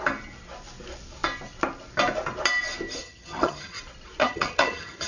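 Wooden spoon stirring a roux of fat and flour in a nonstick pot, scraping across the pot's bottom in quick, irregular strokes, some with a faint squeak, while the roux cooks until the flour takes on colour.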